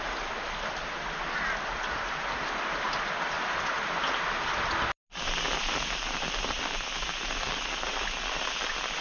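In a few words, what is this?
rain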